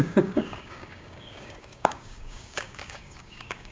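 Aluminium drink cans being handled and fitted into the holders of a drinking helmet: a few soft knocks at the start, one sharp click about two seconds in, then faint taps.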